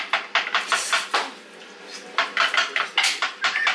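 Rhythmic knocking of a kitchen utensil, about four to five strikes a second, as food is pounded or chopped. The knocks stop for about a second in the middle, leaving a soft hiss, then resume.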